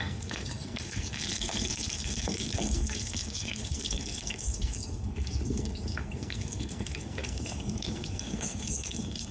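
Hot rendered wild hog fat sizzling in a pan, with a steady scatter of small pops and crackles.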